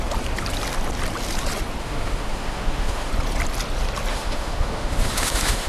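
Wind rumbling on the microphone over lapping shallow water. About four and a half seconds in, a short splash as a small hooked flounder thrashes at the surface.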